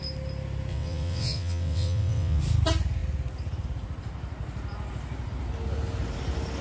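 A motor vehicle's engine running as it passes close by, growing louder up to about three seconds in and then easing off, with a sharp click about three seconds in.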